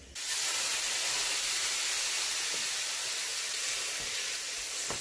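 Raw diced chicken sizzling in a hot non-stick frying pan as it is stirred with a wooden spatula. The sizzle starts abruptly just after the start and slowly fades.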